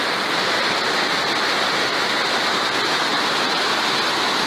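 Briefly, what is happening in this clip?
Large river waterfall: a heavy volume of water pouring over a rock ledge into a foaming pool, a loud, steady rush that does not change.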